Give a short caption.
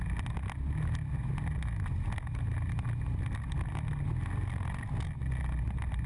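ATV engine running under throttle as the quad rides a rough dirt trail, a steady low rumble with jolts and rattles from the ground.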